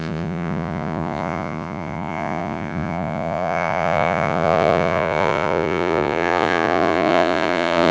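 A steady engine-like drone that grows gradually louder throughout, like an aircraft approaching.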